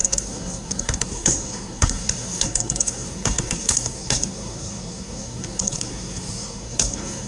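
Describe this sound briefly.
Typing on a computer keyboard.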